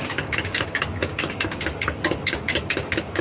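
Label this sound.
spoon and glass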